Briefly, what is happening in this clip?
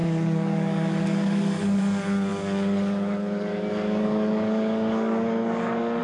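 Rally car engines under hard acceleration.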